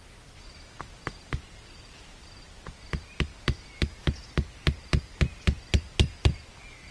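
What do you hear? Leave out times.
A stake being hammered into the ground to peg out a bivy: two knocks.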